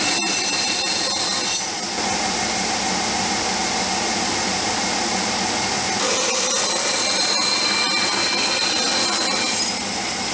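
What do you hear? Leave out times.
Benchtop belt grinder running steadily while the flat side of a rust-pitted steel cleaver blade is pressed against the abrasive belt, grinding the pitting off the steel.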